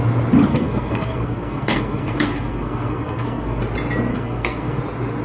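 Spoon and fork tapping and scraping on plates while eating, with a few sharp clinks, two of them about two seconds in and another near the end, over a low steady hum.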